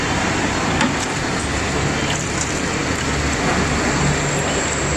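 Steady background noise of a street-food stall's cooking area, with a low hum running under it. One light knock sounds about a second in.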